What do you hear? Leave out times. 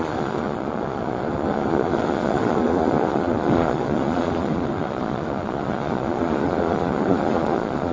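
Steady rushing of wind and choppy sea water, with some wind noise on the microphone.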